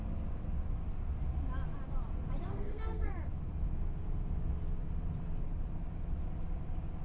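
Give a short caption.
Motorhome engine and road noise heard inside the cab while driving: a steady low drone.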